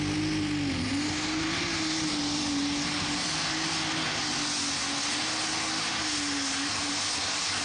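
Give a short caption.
Case IH Light Super Stock pulling tractor's turbocharged diesel engine under full load as it pulls the sled.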